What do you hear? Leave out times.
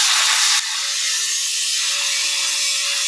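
Handheld angle grinder with a cutting disc slicing through a chrome-plated mixer extension sleeve, a loud continuous grinding hiss.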